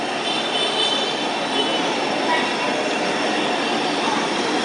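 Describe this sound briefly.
Steady outdoor background noise: an even, continuous hiss with faint high steady tones and no distinct events.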